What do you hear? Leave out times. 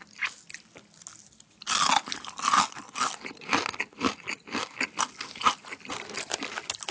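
Close-miked crunching and chewing of crispy, air-fried fried chicken dusted with seasoning powder, crackling bites and chews throughout.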